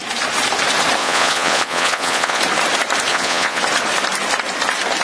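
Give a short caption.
Crowd applauding.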